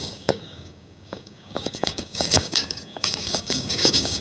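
Light handling noise: scattered sharp clicks, then denser rustling and clicking in the second half.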